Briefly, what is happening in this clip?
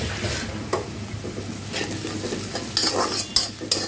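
Sliced onions sizzling in hot oil in a blackened iron karahi while they are browned, with a steel spatula stirring and scraping against the pan.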